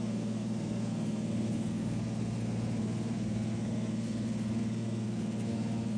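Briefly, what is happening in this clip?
Floatplane's propeller engine running with a steady low drone as the plane taxis on the water, heard from inside the cabin.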